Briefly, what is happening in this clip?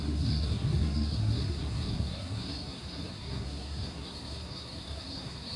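Night insects chirping in a steady, pulsing high trill.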